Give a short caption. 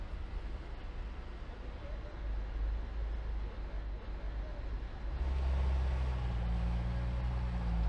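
A heavy vehicle engine running steadily with a low drone.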